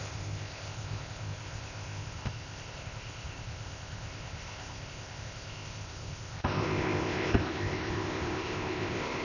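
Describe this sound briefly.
Steady low rumble of machinery.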